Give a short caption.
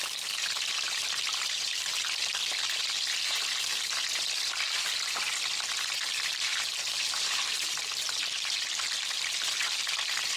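Battered shrimp deep-frying in hot oil in a stainless steel wok: a steady sizzle with fine, even crackling.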